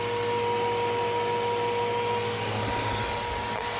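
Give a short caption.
Bissell PowerForce Helix Turbo bagless upright vacuum running over carpet. Its motor whine holds steady while the loudness rises and falls as it is pushed about.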